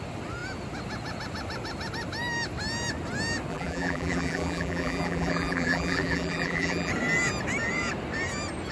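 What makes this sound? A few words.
gull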